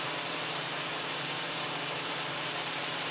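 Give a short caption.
Steady drone and whine of a Koax-Quadro X8 multicopter's eight motors and propellers, recorded by the camera it carries. Several steady tones over a dense hiss, unchanging in pitch and level throughout.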